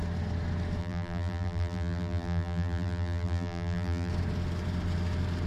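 Steady low drone of engine and tyre noise from a vehicle travelling at motorway speed, heard from inside the cabin.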